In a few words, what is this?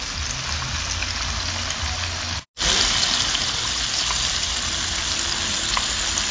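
frying fish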